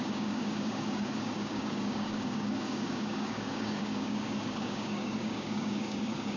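Steady cabin drone of a Boeing 777-300ER taxiing after landing: its GE90 engines at idle and the cabin air, an even noise with a constant low hum.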